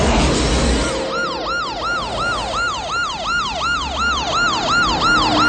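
Police car siren in a fast yelp, each wail rising and falling about three times a second, starting about a second in. A low rumble comes before it.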